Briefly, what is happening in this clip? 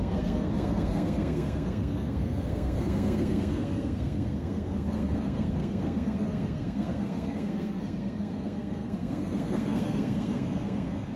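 Mixed freight train rolling past at close range: a steady rumble of steel wheels on the rails as the boxcars, autorack and tank cars go by.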